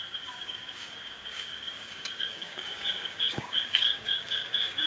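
An animal's high-pitched, rapidly pulsing trill, with a faint knock about three and a half seconds in.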